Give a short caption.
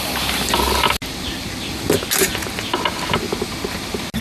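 Metal tongs knocking against a steel stockpot while a boiled slab of pork belly is lifted out.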